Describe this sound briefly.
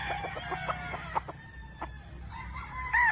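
Gamecocks crowing again and again, one call after another through the whole stretch, some overlapping.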